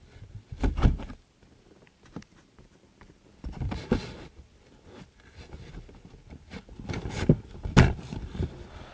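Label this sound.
handling noise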